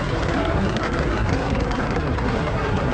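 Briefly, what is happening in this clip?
Onboard sound of a car lapping a race circuit, picked up by a small keychain camera's microphone: heavy wind and road noise over the engine at speed.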